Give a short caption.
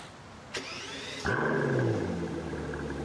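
Mercedes-Benz S65 AMG's twin-turbo V12 being revved and started.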